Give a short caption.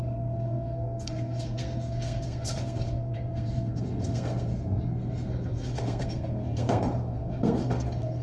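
A steady low hum with a few fixed tones, like the mains or ventilation hum of a room.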